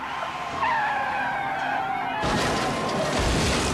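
Tyres squealing in falling tones, then a loud rough skid about two and a half seconds in, as a police car's PIT maneuver spins a Chevrolet Suburban across the freeway.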